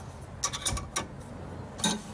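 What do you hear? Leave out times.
14 mm wrench tightening the bolts of a rear disc-brake caliper.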